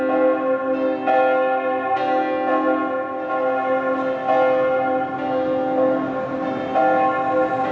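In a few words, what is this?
church bell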